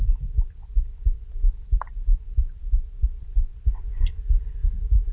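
Small waves lapping and knocking against a floating foam block and the camera at the waterline: low, irregular thumps, with a faint steady hum underneath and one short click about one and a half seconds in.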